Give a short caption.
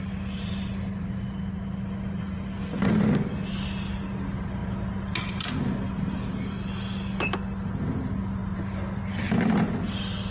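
Home oxygen concentrator running: a steady low compressor hum.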